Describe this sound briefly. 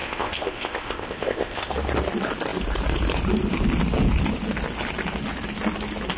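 Heavy rain falling onto a flooded street where muddy runoff flows: a steady wash of water with many scattered sharp drop hits.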